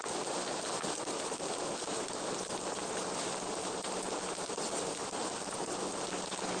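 Campfire crackling, with scattered small pops and ticks over a soft outdoor hiss.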